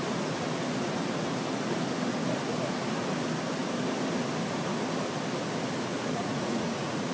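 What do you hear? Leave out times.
Waterfall plunging into a rock pool: a steady, even rush of falling water.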